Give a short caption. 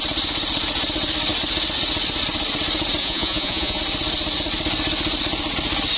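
Engine-driven circular saw bench running steadily while its blade rips coconut-trunk planks.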